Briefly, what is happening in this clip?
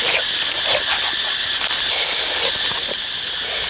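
A white domestic goose being handled on a bed of leaves.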